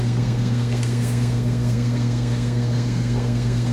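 A steady low hum with fainter higher overtones, unchanging throughout.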